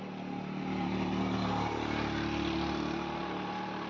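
A motor vehicle passing on the road. Its engine and tyre noise swells to a peak a little under two seconds in and then fades, over a steady engine hum.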